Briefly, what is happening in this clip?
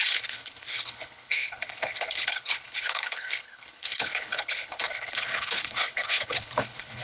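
Hands at work sticking grow-light tubes down with double-sided gel tape.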